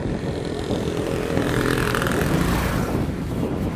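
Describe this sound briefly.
Steady wind and road rumble on a chest-mounted phone microphone while riding a bicycle.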